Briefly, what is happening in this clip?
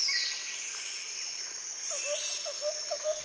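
Woodland ambience: a bird calling in short repeated falling notes over a steady high insect drone.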